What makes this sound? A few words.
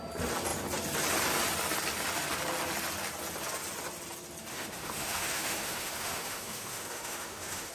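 vacuum cleaner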